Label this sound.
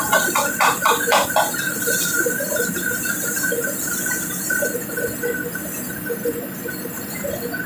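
wok ladle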